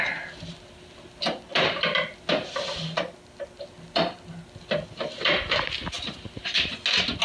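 Irregular sharp clicks and taps of a screwdriver working at screws under a photocopier's plastic control panel, about ten knocks of metal on metal and plastic.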